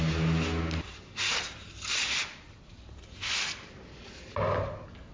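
A steel bayonet blade sliding in and out of a leather sheath: three rubbing swishes, then a sharp knock about four seconds in as the bayonet is set down on the bench. A steady low hum stops abruptly about half a second in.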